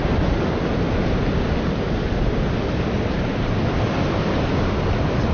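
Steady wash of sea surf breaking on the shore, mixed with wind rumbling on the microphone.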